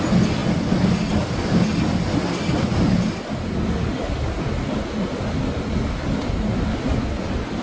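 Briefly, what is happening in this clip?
Sheet-fed printing press running as it prints sheets of matchbox labels: a steady, dense mechanical clatter.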